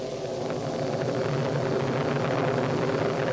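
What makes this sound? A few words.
rocket engine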